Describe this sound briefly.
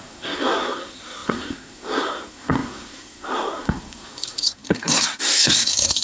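A person panting heavily.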